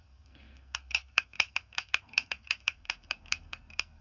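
SRAM DoubleTap road shifter fitted with a Ratio Technology 12-speed ratchet, its lever worked by hand so the ratchet indexes through its shifts. A rapid, even run of sharp clicks, about five a second, starts about a second in.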